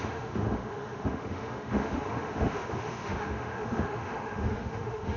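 Build-A-Bear stuffing machine running with its pedal held down, blowing fiberfill through the nozzle into a plush toy: a steady, loud airy rush.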